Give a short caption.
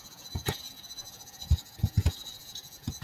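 Scattered computer mouse clicks and keyboard keystrokes, a handful of sharp single clicks spread irregularly.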